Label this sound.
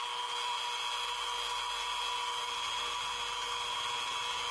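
milling machine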